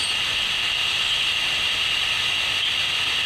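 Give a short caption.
Steady high crickets chirring.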